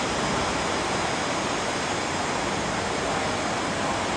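Steady rushing noise of an SMRT C751B metro train standing at the platform with its onboard equipment running.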